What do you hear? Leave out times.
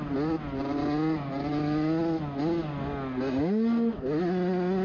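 Onboard sound of an off-road racing engine under hard throttle on a dirt track.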